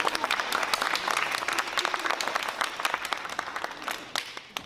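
Audience applauding, dying away to a few scattered claps near the end.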